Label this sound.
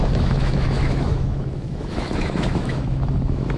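wind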